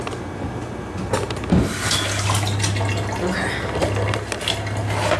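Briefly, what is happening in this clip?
Dishes and kitchen utensils clattering at a kitchen sink as a mixing spoon is fetched.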